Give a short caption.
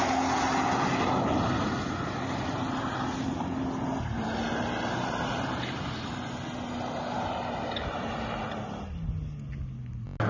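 Ford Falcon sedan doing a burnout: the engine is held at high revs, its pitch stepping up and down as the throttle is worked, over a continuous tyre screech.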